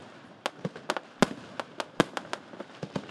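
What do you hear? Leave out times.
Aerial fireworks display.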